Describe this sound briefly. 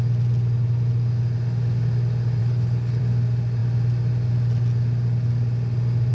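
Cessna 210's piston engine and propeller droning steadily in flight, heard from inside the cockpit: a deep, even drone that holds the same pitch throughout.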